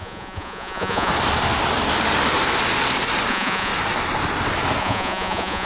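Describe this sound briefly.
A car passing close by on the road.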